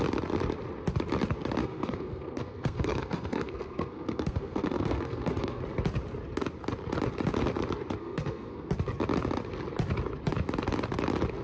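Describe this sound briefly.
Fireworks display firing a dense barrage: aerial shells bang in rapid, overlapping succession with crackling, with no pause between reports.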